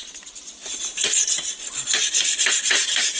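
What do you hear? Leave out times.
Thin wire rod scraping in and out of the core tubes of a Mahindra Bolero radiator with its top tank off, rodding out the clogged tubes to cure overheating.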